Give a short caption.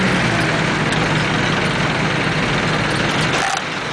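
Tractor engine running steadily while a tractor-mounted round bale wrapper loads a haylage bale onto its wrapping table, with a few sharp clanks from the machine.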